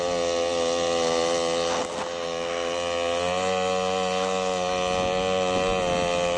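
Small engine of a model fishing boat running steadily at high revs while towing a basket boat, its pitch holding nearly constant with a brief dip about two seconds in.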